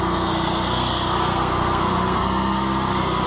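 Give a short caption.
Indoor rental go-kart heard from onboard, its motor running hard with a whine that rises and falls as it speeds up and slows through the corners, over the hiss of the tyres on the slippery floor.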